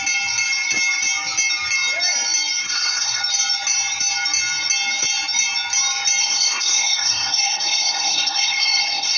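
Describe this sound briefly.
Temple bells ringing continuously during an aarti, an unbroken metallic ringing with several tones held at an even level.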